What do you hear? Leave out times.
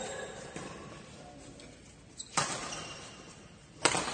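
Badminton racket strings striking a shuttlecock.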